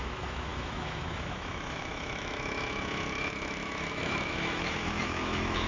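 Road traffic, with the motorcycle engine of a cargo tricycle passing close and growing louder over the second half, over the noise of passing cars and motorbikes.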